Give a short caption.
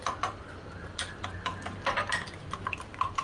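A metal spoon beating instant coffee, sugar and hot water into a paste in a ceramic mug, clinking against the mug with a ringing note.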